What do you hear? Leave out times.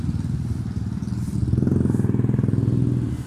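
Street traffic.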